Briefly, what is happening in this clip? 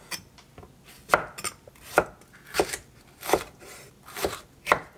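Kitchen knife slicing crisp mini bell peppers on an end-grain wooden cutting board.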